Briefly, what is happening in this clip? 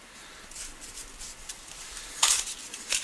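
Trading cards being handled and flipped through, a run of small crisp clicks and rustles, with one dull thump late on.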